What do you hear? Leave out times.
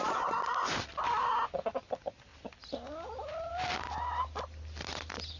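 Domestic chickens clucking and calling.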